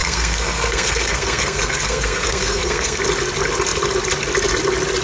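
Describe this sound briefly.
Tap water running steadily in a stream into a glass bowl that sits in a steel basin, splashing as the bowl fills.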